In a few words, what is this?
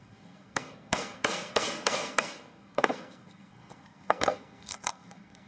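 hammer and chisel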